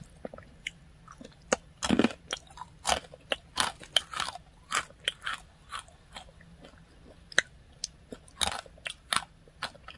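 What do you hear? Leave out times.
A person crunching and chewing dry, uncooked instant ramen noodles dusted with seasoning powder. The crunches are sharp and irregular, coming in quick clusters with short pauses between bites.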